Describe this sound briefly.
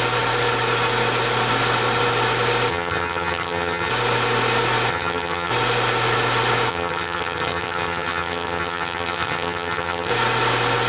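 Metal lathe running as it turns a bushing against a carbide-insert cutting tool.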